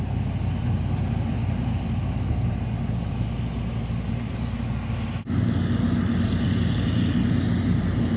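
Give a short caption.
Combine harvester running with a steady engine drone.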